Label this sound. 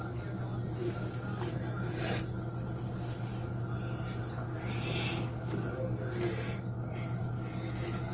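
hairbrush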